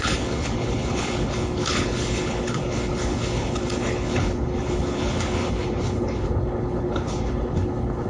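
Paper towel rubbing over a plastic bottle and bottles being handled on a countertop: soft rustling with a few light clicks and knocks, the sharpest about half a second and one and a half seconds in, over a faint steady hum.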